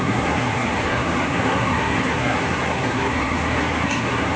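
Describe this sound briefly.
SANY STC300TH truck crane's diesel engine running steadily.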